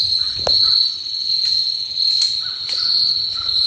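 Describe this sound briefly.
Steady, high-pitched chorus of insects in woodland.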